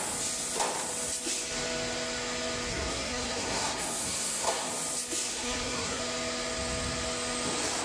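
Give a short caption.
PP plastic thermoforming machine running through its forming and cutting cycle: a steady mechanical hum.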